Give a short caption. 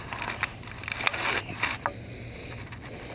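Handling noise as a large grass carp is hoisted up in both hands.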